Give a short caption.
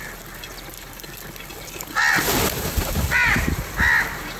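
House crows cawing.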